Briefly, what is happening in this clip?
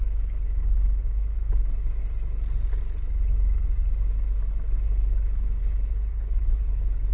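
Land Rover four-by-four driving slowly over a muddy field track, heard from inside the cabin: a steady low engine and drivetrain rumble.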